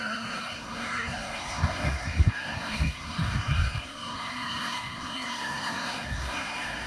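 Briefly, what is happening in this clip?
Synergy N5C RC helicopter's OS 55HZR nitro engine and rotor blades running in flight. The whining buzz swoops up and down in pitch again and again as the helicopter manoeuvres.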